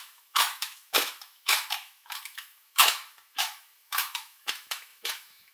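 Dry, uncooked pasta crunched between the teeth and chewed with the mouth open: a run of short, sharp crunches about twice a second.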